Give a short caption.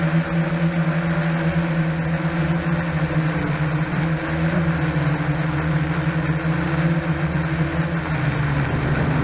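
Small quadcopter's motors and propellers whining steadily, heard close up from the camera mounted on the craft.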